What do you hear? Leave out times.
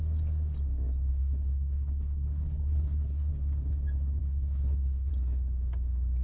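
Jeep engine running at low crawling speed, heard from inside the cabin.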